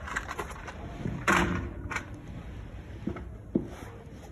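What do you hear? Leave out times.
Shredded paper and wood shavings catching fire in a tin and crackling.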